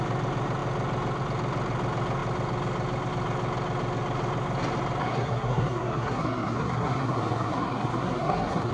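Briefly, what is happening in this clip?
John Deere 5045E tractor's 2.9-litre three-cylinder diesel engine running steadily, heard from the operator's seat.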